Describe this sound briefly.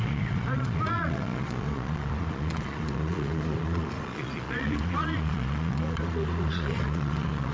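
Scattered shouts and calls of young players across a soccer pitch, short bursts of voice heard at a distance.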